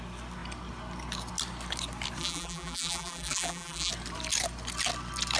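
A pit bull-type dog crunching tortilla chips in its mouth: about six sharp, irregular crunches, starting about one and a half seconds in.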